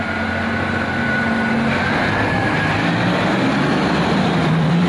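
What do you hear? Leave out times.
Komatsu HD785 haul truck's V12 diesel engine running and growing steadily louder as the truck comes closer, with a high wavering whine above the deep engine note.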